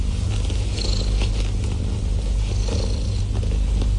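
Domestic cat purring, a steady low rumble.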